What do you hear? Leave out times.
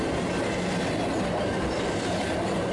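Freight cars of a Union Pacific intermodal train rolling steadily past close by: a continuous rumble of steel wheels on rail with a rhythmic clickety-clack over the rail joints and a faint, steady high wheel squeal.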